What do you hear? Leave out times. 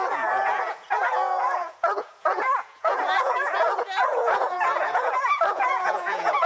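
Several bear hounds baying at a treed bear, their overlapping voices going on nearly without pause.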